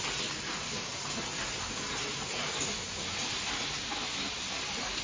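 Automatic LED bulb assembly machine running at its lampshade-fitting and conveyor stage: a steady mechanical hiss and rumble with faint light clicks, no single event standing out.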